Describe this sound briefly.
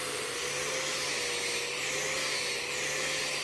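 Electric angle grinder with a foam-backed sanding disc sanding a black-and-white ebony handle. The motor's whine wobbles up and down as the disc is pressed into the wood and eased off.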